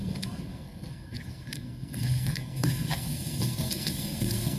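Diecast toy cars and trucks clicking and clattering against each other and a plastic tub as a hand rummages among them: a few light clicks at first, then denser clattering from about two seconds in, with one sharper clack, over a low steady hum.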